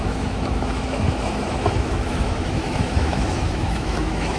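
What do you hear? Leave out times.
Off-road 4x4 vehicle moving slowly over a rough track: a steady low engine rumble with scattered small knocks and clicks.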